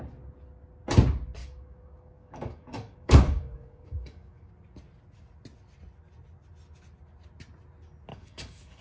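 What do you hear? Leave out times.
Knocks and clanks of tools and car parts being handled during a front wheel hub and brake job.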